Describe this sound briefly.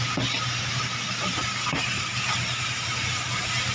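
Hands pressing and patting cornstarch onto a whole pompano on a plate: about five short thumps and taps of fingers against the fish and plate, over a steady low hum.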